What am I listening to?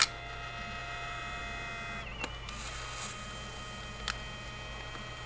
Sound effects > Objects / House appliances
COMCam-Blue Snowball Microphone Fuji Instax Mini 9 Camera, Shutter, Take Picture, Dispense Nicholas Judy TDC
A Fuji Instax Mini 9 camera shuttering, taking and dispensing a picture.
Blue-Snowball, camera, shutter, Blue-brand, take, dispense, fuji-insatx-mini-9, picture